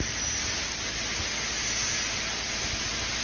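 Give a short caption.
Stick (SMAW) welding arc crackling and hissing steadily, with a few sharper pops. A broken-off electrode, its flux coating knocked off, is being melted into a burn-through hole in thin-walled steel rectangular tubing to close it.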